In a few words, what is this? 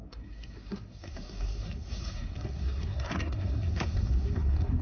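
car engine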